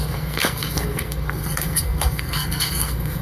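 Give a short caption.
Hands mixing raw duck pieces in a stainless steel bowl of coating mix: soft wet squishing with scattered light clicks of meat and fingers against the bowl.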